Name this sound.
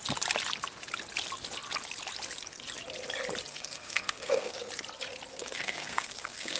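pouring water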